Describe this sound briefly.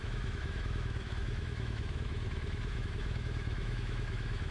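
BMW R1200GS Adventure's water-cooled boxer-twin engine running while riding, with a loud, steady low rumble.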